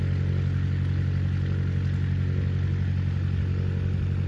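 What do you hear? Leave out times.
An engine running steadily at idle, a low, even drone that holds its pitch.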